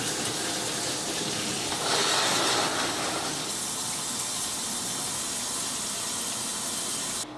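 Shower spray running steadily, hitting the tub and wall, with a louder rush of water about one and a half seconds in. Near the end the water sound cuts off, leaving a quieter steady hum.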